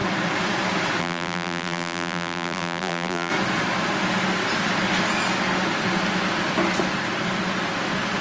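Steady background rush with a low hum, and a metal ladle scraping and clinking in a coated pan of thick soup, a few light clinks about three seconds in and again about six and a half seconds in.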